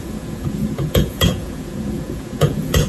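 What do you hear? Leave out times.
A teaspoon clinking against a glass mason jar as teaspoons of salt are measured and tipped in.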